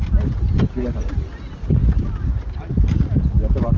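Voices talking in the background, unclear and untranscribed, over a steady low rumble, with a few short knocks.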